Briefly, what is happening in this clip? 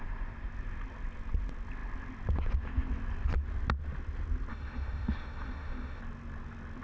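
Low rumble and wind buffeting on the microphone of an action camera on a jet ski idling on open water, with water gurgling against the hull.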